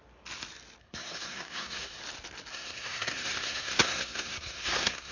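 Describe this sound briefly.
Tissue paper crinkling and rustling as a wrapped gift is pulled open by hand.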